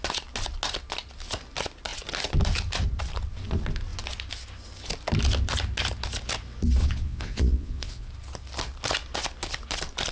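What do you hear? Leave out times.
A deck of tarot cards being shuffled by hand, a rapid continuous run of cards clicking and sliding against each other. A few dull low thumps come through.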